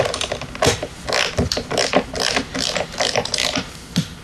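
Torque wrench with a 1/2-inch socket ratcheting in short, irregular clicks as it tightens the nut on a battery's negative terminal, with a sharp click right at the start.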